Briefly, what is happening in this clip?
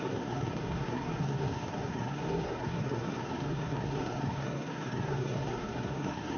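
Film projector running: a steady mechanical hum and whir with a faint regular low pulse, unchanging throughout.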